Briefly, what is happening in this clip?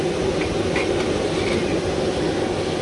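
Boondi deep-frying in a large kadhai of hot oil: a steady, dense bubbling sizzle.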